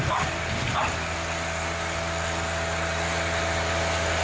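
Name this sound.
tractor engine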